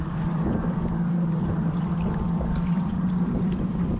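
Boat outboard motor running with a steady low hum, stepping up slightly in pitch past the middle, with wind rumbling on the microphone.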